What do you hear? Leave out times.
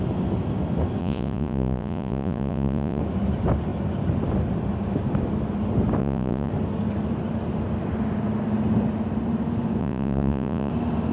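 Scania 164L 580's V8 diesel engine heard from inside the cab as the truck drives.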